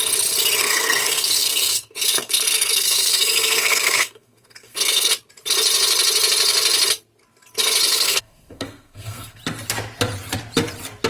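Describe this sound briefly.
A push dagger's edge being sharpened with the stones of a Wicked Edge Go guided sharpener, worked by hand.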